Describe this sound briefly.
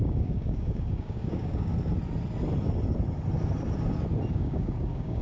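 Loud, steady rumble of a moving lorry heard from its cab: engine, road and wind noise, heaviest in the low end.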